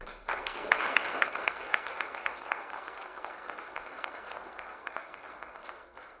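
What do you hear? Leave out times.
A seated audience applauding.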